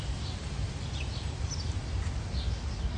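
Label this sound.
bird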